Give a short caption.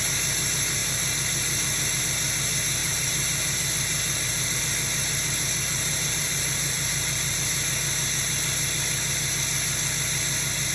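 LMM Duramax 6.6-litre turbodiesel V8 idling steadily, its exhaust pulses heard at the tailpipe, with the engine still cold in 15-degree weather.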